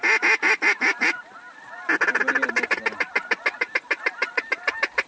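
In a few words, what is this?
duck call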